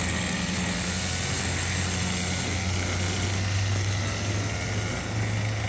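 Echo SRM-230 two-stroke string trimmer running at cutting speed, trimming grass: a steady engine drone whose pitch rises a little about four and a half seconds in.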